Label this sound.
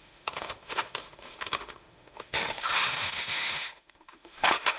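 steam wand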